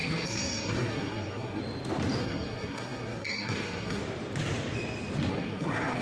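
Basketballs bouncing on a hardwood court in a large gym, with several short sneaker squeaks and a rush of noise about six seconds in.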